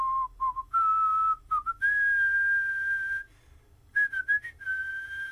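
A person whistling a few long held notes that step up in pitch, with short breaks between them, ending on one long steady note.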